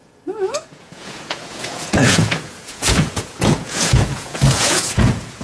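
A brief wavering vocal sound near the start, then heavy, hurried footsteps thudding across a floor, about two a second.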